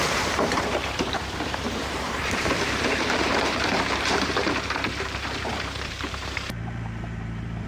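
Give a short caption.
Komatsu D20 bulldozer working, its diesel engine running under a dense crackling of soil and stones being pushed and crushed.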